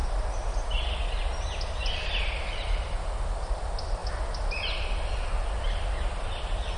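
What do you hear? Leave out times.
Woodland birds calling.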